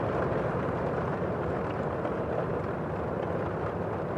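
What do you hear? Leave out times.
Heavy rain heard from inside a building, muffled by the walls and roof: a steady, even hiss with the high end dulled.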